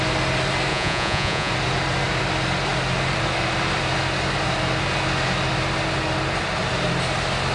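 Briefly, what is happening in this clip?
Heavy diesel engines of a Cat 6020B hydraulic mining shovel and a stationary Cat 777 haul truck running with a steady, unbroken drone while the shovel swings.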